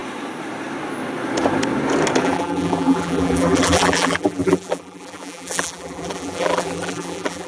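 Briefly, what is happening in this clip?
Inside the cabin of a 2000 Toyota Yaris with a 1.3-litre VVT-i four-cylinder engine and sports exhaust, driving through town: the engine note rises and falls several times as the car accelerates and eases off. Several sharp knocks and rattles from the car's interior and the road come through over it.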